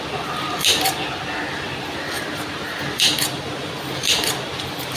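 Scissors snipping boiled citron peel into small pieces: three sharp snips spaced a second or more apart, and a fainter one near the end.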